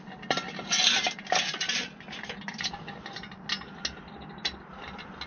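Steel square-tube extension boom of an engine hoist being slid into the main boom: metal clinking and scraping, busiest over the first two seconds, then scattered lighter clicks.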